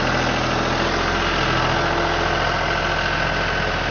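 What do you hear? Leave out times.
John Deere tractor's diesel engine running steadily while its front loader lifts a round hay bale on a hay spike, with a steady high whine over the engine.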